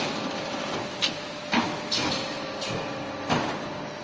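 Polystyrene foam food-container forming and trimming machine at work: a burst of hiss at the start, then five sharp clicks and knocks spaced irregularly over the next few seconds, over a steady hum.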